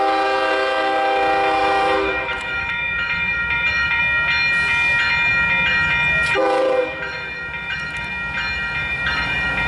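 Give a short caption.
Freight locomotive air horn sounding.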